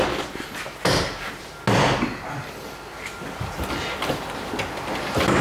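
Plastic door-panel clips on a Chevy Silverado's interior door trim panel snapping into the door as the panel is pressed home by hand. There are four sharp snaps: three about a second apart, then one more near the end.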